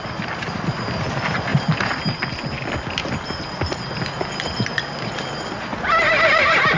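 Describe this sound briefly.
Horses' hooves knocking irregularly on ground at a walk.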